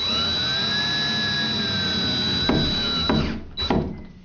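Power drill driving a screw through a thin flat metal strip into wood, spinning up and running at a steady speed for about three and a half seconds, with a knock shortly before it stops, then a couple of short clicks.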